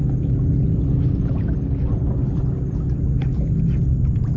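Steady low hum of a boat's motor, with a couple of sharp ticks in the first half-second.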